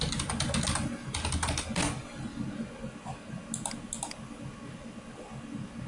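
Typing on a computer keyboard: a quick run of keystrokes ending in one louder key strike about one and a half seconds in, followed near the middle by a few separate clicks.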